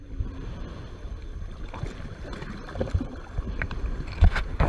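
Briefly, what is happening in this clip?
Seawater sloshing and splashing around a camera held at the waterline.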